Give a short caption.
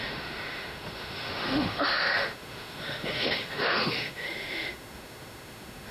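A woman sobbing with her face in her hand: a few sharp, gasping breaths and sniffs with quieter crying between them.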